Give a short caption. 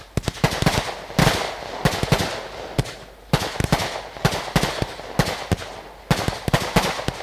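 Lesli Dezemberfest 512-shot, 20 mm compound fireworks cake firing.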